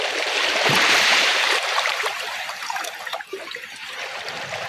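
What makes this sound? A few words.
sea waves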